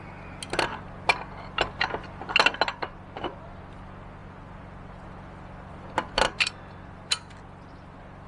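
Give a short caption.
Scattered metal clicks and clinks from a wrench tightening a pitless adapter down inside steel well casing.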